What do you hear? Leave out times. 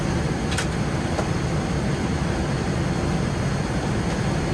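Cabin noise of a Boeing 787-9 Dreamliner in flight: a steady, deep rumble of airflow and engines.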